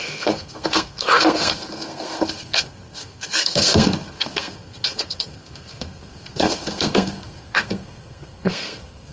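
A cat's paws and claws scrabbling and scratching on the floor and sides of a cardboard box in irregular bursts as it bats at yarn, with a few sharper knocks against the cardboard.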